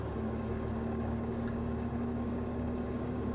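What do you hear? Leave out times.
Tracked armoured personnel carrier's diesel engine running steadily, with a steady engine whine.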